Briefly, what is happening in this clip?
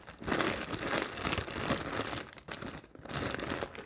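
Plastic packaging crinkling and rustling as a packed part is unwrapped by hand.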